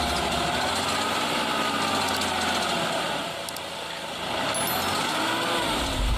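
Light dump truck's engine running while its hydraulic tipper raises the bed to dump a load of soil. The engine pitch rises and falls twice.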